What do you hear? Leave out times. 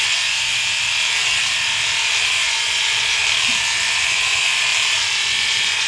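Electric dog-grooming clippers running with a steady buzz as they trim an Airedale terrier's coat. A few short, dull low thumps come in along the way.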